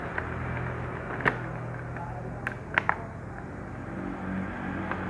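Kittens eating soft food from a ceramic bowl: a few sharp clicks, about one and a half seconds in and a cluster of them around three seconds in, over a low steady hum.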